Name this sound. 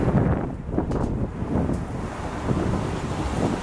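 road traffic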